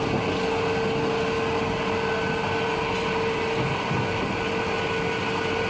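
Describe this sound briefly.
Industrial hydro extractor (centrifugal spin dryer) running, its drum spinning a load of wet garments: a steady machine hum with a held mid-pitched whine.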